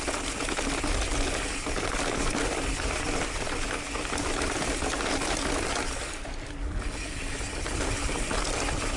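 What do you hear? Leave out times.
Mountain bike descending a rocky trail: wind rushing over the camera microphone, with the bike rattling and clattering over rocks in a rapid run of knocks.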